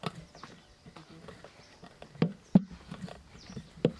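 Irregular clicks and knocks, with two sharp, louder knocks a little past the middle, about a third of a second apart.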